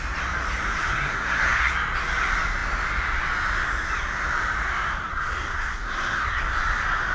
Cukrovarská, Rimavská Sobota, Slovensko - Near the Golden Park Casino
28 December 2020, 14:47